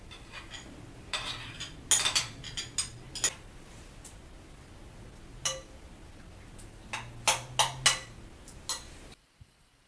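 Light clinks and knocks of china dishes, a spoon and small spice jars being handled and set down, scattered irregularly over a low steady hum. The sound drops away abruptly about nine seconds in.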